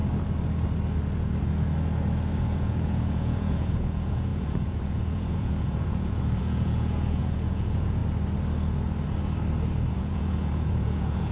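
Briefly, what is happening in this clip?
Side-by-side UTV engine running under steady load while climbing, a constant low drone that barely changes over the whole stretch.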